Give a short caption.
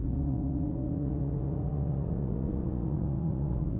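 Inside the cabin of an F56 Mini Cooper S at highway speed: a steady drone of engine and road noise.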